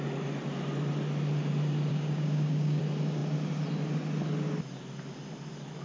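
A steady, low engine-like hum that cuts off suddenly about five seconds in, leaving faint background hiss.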